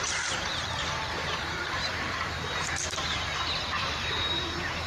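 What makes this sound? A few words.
bird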